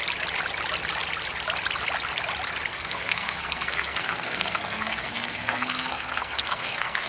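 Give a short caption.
Garden pond fountain jet and small spillway waterfall splashing steadily into the pond: an even, unbroken trickling and splashing of falling water.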